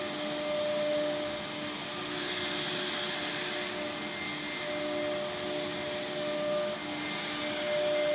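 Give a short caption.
A four-spindle CNC router with air-cooled spindles runs steadily, a whine of several steady tones over a rushing roar. A few brief, louder hissing swells come as the bit cuts through the board.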